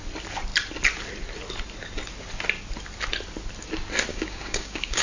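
Close-up eating sounds: biting and chewing grilled beef steak and zucchini, with scattered short clicks throughout.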